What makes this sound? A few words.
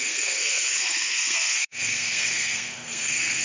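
hiss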